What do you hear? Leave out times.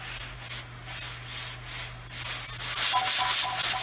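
A 10 lb weighted pressure regulator on a 22-quart Mirro pressure canner jiggling on its vent pipe and letting out steam.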